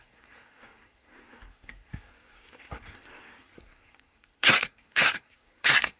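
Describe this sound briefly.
Airsoft rifle shots.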